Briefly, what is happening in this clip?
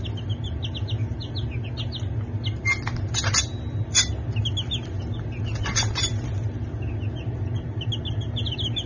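Five-day-old Barred Rock and Australorp chicks peeping steadily, in short high chirps over a low steady hum.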